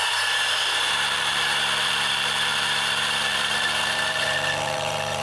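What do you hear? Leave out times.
Coffee Tech DF83 grinder's 550-watt motor spinning its 83mm stainless steel flat burrs at 1400 rpm through a 20 g espresso dose.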